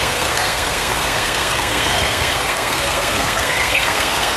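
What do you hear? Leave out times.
Steady rain falling on forest leaves.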